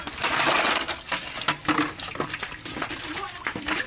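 Water and sulib freshwater clams poured from a plastic bucket into a plastic basin: a splash about half a second in, then many sharp clicks of the clam shells knocking against each other and the basin.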